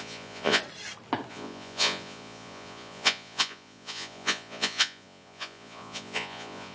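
Metal spatula scraping and tapping on a flat-top griddle as beaten egg and glass noodles are stirred and spread: about a dozen sharp, irregular clacks, over a low frying sizzle.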